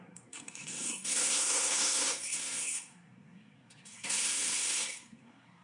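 Bathroom sink faucet with two lever handles turned on twice, water running into the basin for about two seconds and then about one second, shut off sharply each time.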